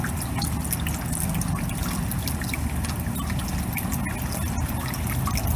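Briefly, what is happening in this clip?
Rainwater dripping and trickling: a dense, steady patter of drops over running water.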